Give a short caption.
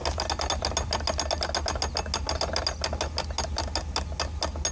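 Water gushing through the open paddles of a canal lock into the chamber, over the steady low hum of a narrowboat's diesel engine running in gear.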